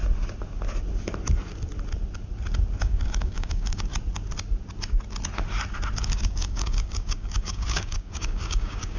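Paperback book handled and its pages turned close to the microphone: a quick run of crisp paper clicks and rustles, thickest from a few seconds in.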